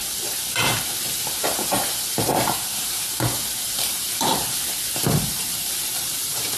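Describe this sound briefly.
Flour dumplings sizzling softly in a deep pot of oil on low heat. Irregular clicks and taps sound throughout as a metal fork turns them over against the pot.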